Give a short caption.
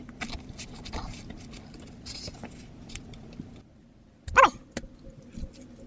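Soft clicks and scrapes of a metal fork and a wooden spatula against a frying pan and plate.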